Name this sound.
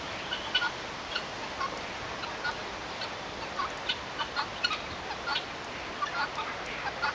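bird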